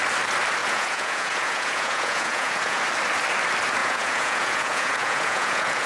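Audience applauding, a dense and steady clapping that eases off slightly near the end.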